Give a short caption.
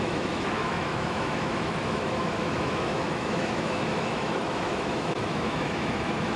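Steady airport ramp noise: a continuous roar from jet engines and auxiliary power units of parked and taxiing airliners.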